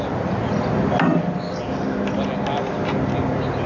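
Hand pliers straining to bend the end of a steel tomato-cage wire, with one sharp metallic click about a second in.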